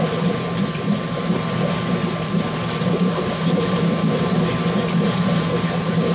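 Reef aquarium's pumps and circulating water: a steady low hum with a faint higher tone over an even rush of moving water.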